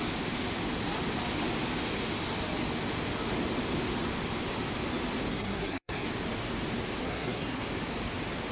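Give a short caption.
Loud, steady industrial noise from a billet caster's runout roller table and cooling bed carrying red-hot steel billets.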